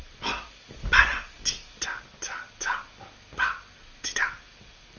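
A man whispering softly: short, breathy, voiceless syllables with gaps between them.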